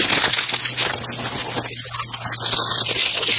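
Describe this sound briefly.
Thin plastic masking sheet crinkling and rustling continuously as hands smooth it and press it onto masking tape.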